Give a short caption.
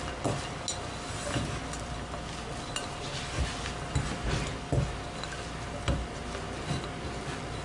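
Crumbly scone dough being gathered and gently pressed together by hand in a glass bowl, not kneaded.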